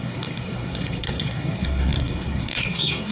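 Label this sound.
rice crunching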